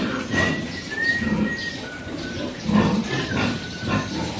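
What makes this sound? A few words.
pig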